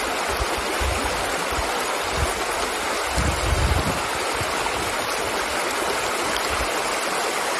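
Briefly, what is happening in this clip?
Shallow stream running over rocks: a steady rush and babble of water. A few brief low thumps.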